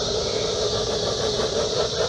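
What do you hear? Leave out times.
Homemade smoke machine, converted from a fog machine, running and pushing smoke into the engine intake.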